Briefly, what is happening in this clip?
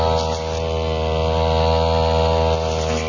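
Ryu backpack brush cutter's engine running at high revs while cutting tall, thick grass.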